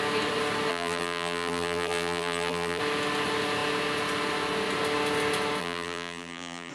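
Steady machine drone from an engine or motor, a constant hum with hiss over it, that fades down about five and a half seconds in.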